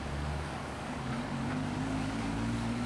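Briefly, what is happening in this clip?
City transit buses and street traffic passing. Bus engines rise and fall in pitch as they pull away and go by, one of them a natural-gas-powered bus.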